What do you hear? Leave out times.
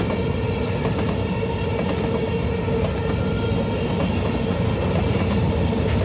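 BNSF freight train of covered hopper cars passing close by.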